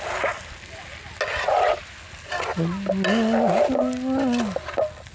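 A metal ladle stirs and scrapes fried ray fish pieces with onions and spices in an aluminium pot, with sizzling from the frying. The strokes come irregularly, several sharp scrapes against the pot. In the middle a short held tone steps up in pitch.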